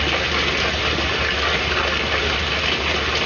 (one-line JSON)
{"title": "Harber St, Alexandria NSW, Australia - Water Feature in Sydney Park", "date": "2017-09-21 13:46:00", "description": "Sound of the water feature and drain", "latitude": "-33.91", "longitude": "151.18", "altitude": "6", "timezone": "Australia/Sydney"}